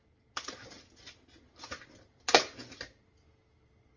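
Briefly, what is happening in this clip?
Cardboard box being unpacked: packing tape slit with a utility knife and the cardboard flaps handled, making an uneven run of scrapes and clicks.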